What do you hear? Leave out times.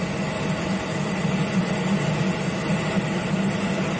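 Jet engines of a radio-controlled Mibo A-10 model aircraft, heard from under its belly while it taxis.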